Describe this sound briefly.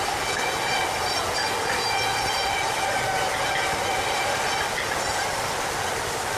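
Large horizontal log band sawmill running: a steady mechanical hum with several held tones, changing abruptly in character a few times.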